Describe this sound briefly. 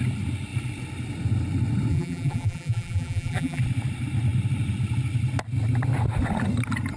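Steady low rumble of an underwater scooter running, heard underwater, with a single sharp click late on.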